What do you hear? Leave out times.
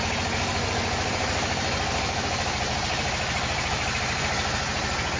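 Sawmill band saw running steadily while a log is fed through it, the engine-like hum of its drive under the hiss of the blade cutting wood.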